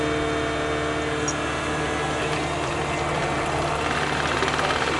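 Compact track loader's diesel engine running steadily close by, the machine driving off on its tracks later on.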